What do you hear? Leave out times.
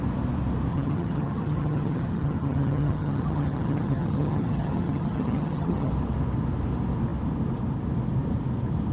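Steady engine and tyre road noise heard from inside a vehicle cruising on an expressway, a continuous low rumble.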